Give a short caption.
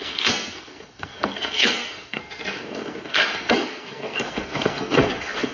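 Cardboard packaging being handled: a printed cardboard sleeve slid off a box on a stone countertop and the box flaps opened, with irregular scraping, rustling and sharp taps of cardboard.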